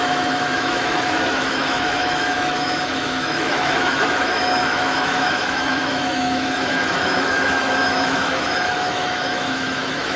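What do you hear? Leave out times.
Tineco cordless wet-dry vacuum mop running steadily on a hard floor: an even motor whir with a steady hum of several fixed tones.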